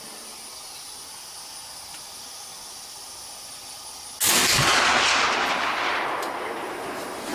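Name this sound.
rifle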